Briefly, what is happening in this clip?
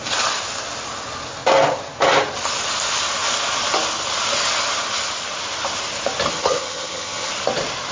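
Chicken and sugar snap peas sizzling in a hot wok while a wooden spatula stirs and scrapes them.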